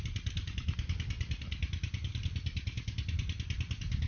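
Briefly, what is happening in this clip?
An engine running steadily with a fast, even pulse throughout.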